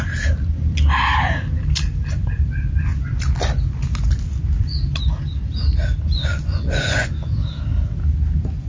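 Light clicks and rustling as coconut-shell bowls and food are handled on a banana leaf, with short bird chirps about halfway through, over a steady low rumble.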